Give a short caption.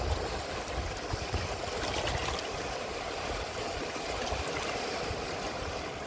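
River water running over and lapping against the stones at the bank, a steady rush.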